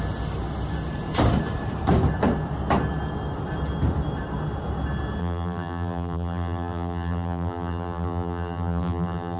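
Amtrak passenger cars rolling slowly along the platform: a few sharp clanks from the wheels and running gear between about one and two and a half seconds in, then a steady low rumble.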